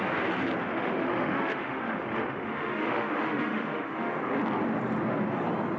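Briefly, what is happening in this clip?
Loud, steady jet noise from the F-35C Lightning II's Pratt & Whitney F135 turbofan, with afterburner lit, as the fighter pulls a tight turn.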